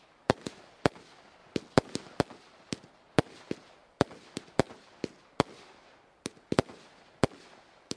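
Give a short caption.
Original Fireworks 'Walhalla H' consumer firework firing shot after shot.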